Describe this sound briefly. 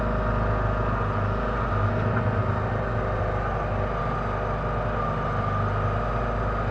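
Kellfri towable backhoe's engine running steadily, its low note swelling and easing as the hydraulics take load while the bucket digs. A few sharp knocks of the bucket and boom.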